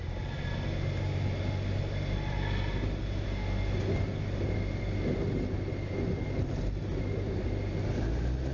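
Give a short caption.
Cessna 172's piston engine and propeller heard from inside the cockpit. The engine runs low under a rough rolling rumble on the runway.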